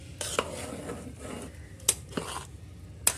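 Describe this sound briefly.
A spoon stirring chicken pieces into wet, part-cooked rice in a steel pot.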